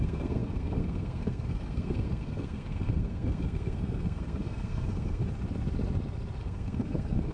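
A 4 hp Mercury outboard motor running steadily, pushing a canoe along at speed, under heavy wind buffeting on the microphone that grows stronger near the end.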